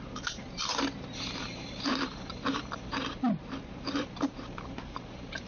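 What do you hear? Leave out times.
Close-up chewing and crunching of crisp fried food eaten by hand, in irregular crackly bites, over a steady low hum.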